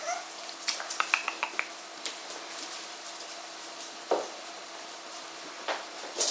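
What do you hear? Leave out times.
Norwich terrier puppies playing: bursts of quick clicks and scuffling.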